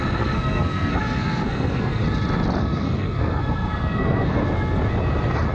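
Steady rush of wind on a helmet-mounted microphone over a motorcycle engine running at speed, with an ambulance's two-tone siren sounding faintly behind, its tones switching back and forth.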